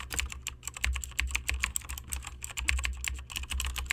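Computer keyboard typing: rapid, irregular keystroke clicks, many a second, over a low hum.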